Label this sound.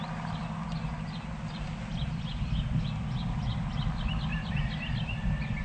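goat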